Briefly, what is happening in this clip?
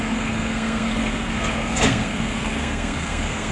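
Hyundai H940C backhoe loader's diesel engine running with a steady hum while the boom and bucket work.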